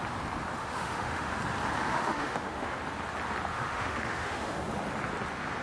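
1978 Volkswagen T2 bus's air-cooled flat-four engine running as the van drives slowly by: a steady rumble with no sudden changes.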